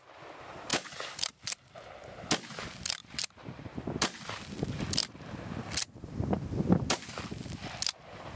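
Pump-action shotgun firing dragon's breath shells, about a dozen loud sharp shots at irregular gaps of roughly a second.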